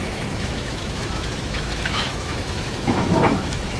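Food frying on a hot grill: a steady sizzling hiss, with two short sharper sounds about two and three seconds in.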